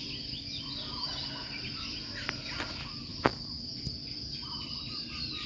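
Outdoor ambience of insects with a steady high drone, and birds chirping now and then. A few sharp clicks cut through, the loudest about three and a half seconds in.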